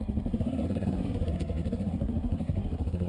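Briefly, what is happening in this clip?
Motorcycle engine running as the bike pulls away and rides at low speed, heard from a helmet-mounted camera.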